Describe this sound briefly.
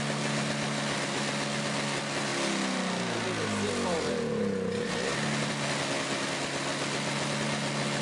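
Toro CCR 2450 snowblower's two-stroke engine running on a cold start.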